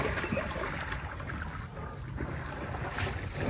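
Water sloshing and splashing around a small fishing boat, with a few faint knocks and clicks.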